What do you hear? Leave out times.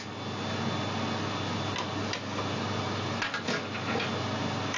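Metal lathe with a four-jaw chuck running.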